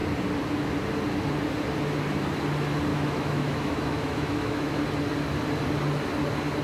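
Steady mechanical hum of a Taipei Metro Wenhu line rubber-tyred medium-capacity train standing at the platform behind the screen doors, with a low drone that cuts in and out.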